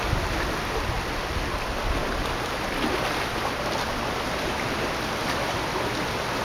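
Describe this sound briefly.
Small sea waves washing against shoreline rocks.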